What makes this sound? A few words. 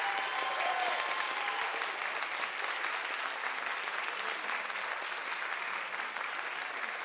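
audience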